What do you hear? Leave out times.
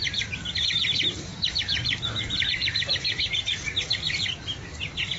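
Young village chickens peeping in quick, high chirping runs as they forage, with a few lower calls and some sharp clicks.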